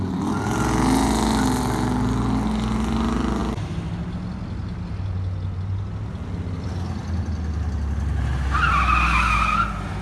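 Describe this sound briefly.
A car burnout pulling out of a lot.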